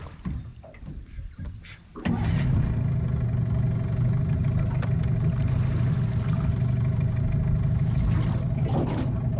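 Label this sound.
outboard motor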